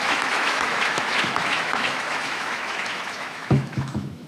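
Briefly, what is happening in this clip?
An audience applauding.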